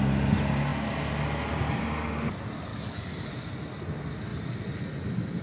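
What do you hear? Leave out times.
Wind rumbling on the microphone during a rain storm.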